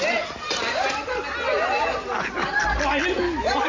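Several young men's voices calling and chattering over one another, with a few brief sharp knocks.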